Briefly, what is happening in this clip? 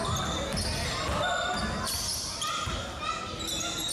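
Basketball being dribbled on a gym's hardwood floor, with repeated thuds. Many short, high-pitched sneaker squeaks come from players cutting on the court, with players' voices in the background of the large, reverberant gym.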